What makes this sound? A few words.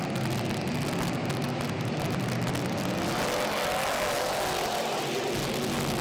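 race car engines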